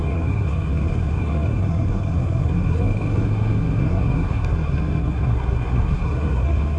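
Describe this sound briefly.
2021 Harley-Davidson Sportster Iron 883's air-cooled V-twin engine running under way at low speed, its pitch rising and falling with the throttle.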